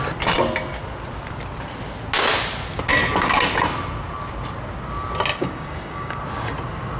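A few sharp metallic clicks and clinks of drum-brake springs and hardware being worked off the backing plate with a brake spring tool, with a short scrape about two seconds in.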